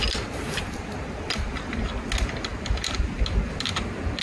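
A few faint, sharp clicks and taps, spaced irregularly, from a suppressed 9mm pistol being handled and readied in the hands.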